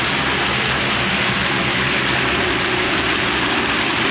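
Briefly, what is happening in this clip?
HO scale model freight train running past on its track, the cars rolling steadily, with a steady low diesel-engine drone from the lead SD40-2 locomotive model.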